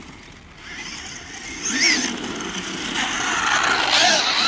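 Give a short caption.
Electric radio-control cars' motors whining as they are driven hard on sand, the pitch rising and falling over and over with the throttle.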